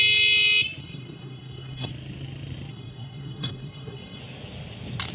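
A short, loud high-pitched tone near the start. Then spades scrape and scoop loose sand into jute sacks, with a few sharp clicks over a low steady hum.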